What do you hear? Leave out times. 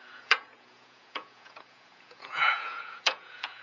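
Scattered, irregular light metallic clicks and taps of hands and a wrench working the travel control linkage's threaded rod end and jam nut.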